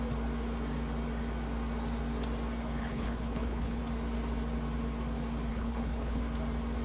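Steady hum of a running machine with a constant low tone, with a few faint clicks around the middle and a soft knock near the end.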